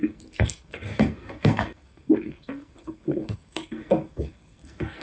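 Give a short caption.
Close-up eating sounds: chewing and slurping spicy noodles.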